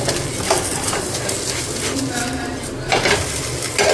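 Semolina-and-vegetable cheela frying in mustard oil in a pan, with a steady sizzle. A few sharp knocks and scrapes of a utensil against the pan stand out, the loudest clustered past the middle, as the pancake is turned over.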